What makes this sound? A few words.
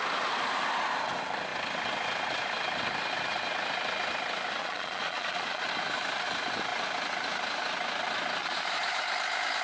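bus engine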